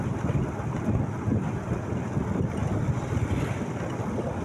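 Wind buffeting the microphone of a moving motorcycle: a steady, low rush of noise.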